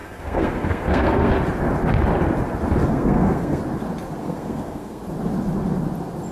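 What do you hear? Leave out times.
Thunder.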